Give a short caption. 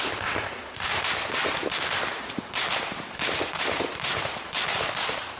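Consumer fireworks firing a rapid series of comet shots, each a sharp pop that trails off briefly. The shots come thick and fast.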